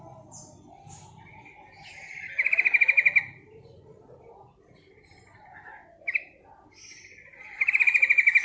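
Yellow-vented bulbul giving two rapid stuttering chattering calls, about a second long each: one a few seconds in and a longer one near the end. A single short chirp comes between them. This is the female's call to draw males, used as a lure call.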